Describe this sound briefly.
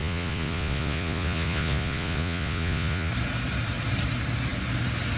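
Water poured into a pan of bottle gourd, potato and ridge gourd curry, the liquid simmering and bubbling over a steady low hum.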